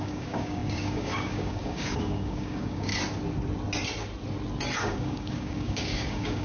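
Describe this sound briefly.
A spatula scraping and stirring chicken keema in a metal kadai.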